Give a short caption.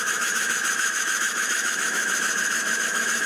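MN-80 metal lathe turning a wooden mandrel.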